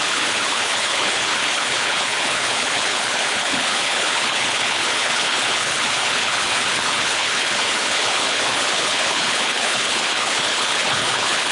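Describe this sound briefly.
Heavy downpour of a summer thunderstorm: a steady, dense hiss of rain.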